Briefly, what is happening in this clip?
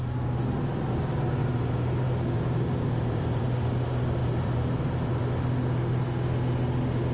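A motor boat's engine running steadily at cruising speed under way, a low drone over the rushing noise of the wake and water against the hull.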